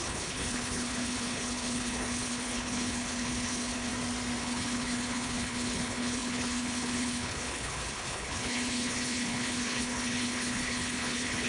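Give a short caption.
Lincoln Electric plasma cutter on a CNC table cutting 3/16 in steel: the plasma arc and its air stream make a loud, steady hiss.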